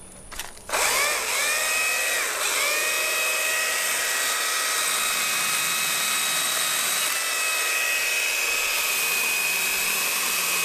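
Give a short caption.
Stihl MSA 161 T battery-powered chainsaw running with a steady electric whine as it cuts through shrub branches and trunk, the pitch sagging each time the chain bites into the wood.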